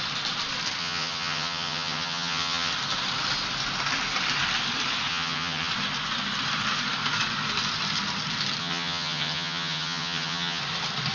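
H0-scale model train running on layout track: a steady electric-motor hum under the hiss and rattle of small wheels on the rails.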